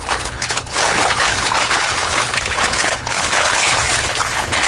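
Packing material crinkling and rustling in the hands as a BB gun is unwrapped, a dense run of crackles from about half a second in.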